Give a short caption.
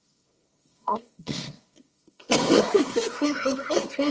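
A man's exaggerated comic sobbing.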